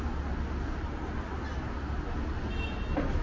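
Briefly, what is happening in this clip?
Street traffic.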